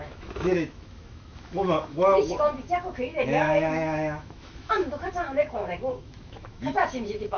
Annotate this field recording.
While hiking at Dankeng Mountain, Taichung I heard an Erhu sound from one of the pavillions. Three friends were talking in native Taiwanese language. One of them was practicing erhu. I sat down for ten minutes to rest during this difficult hike and I recorded his play and their chat. I found out they were talking about a friend who used to hike together with the erhu player. The player immediately quit playing when I took a picture. He must have been too shy as he is still learning to master the instrument. Recorded at Touke Mountain, Dakeng, Taichung, Taiwan with my Tascam DR-40, Click following link to find more field recordings: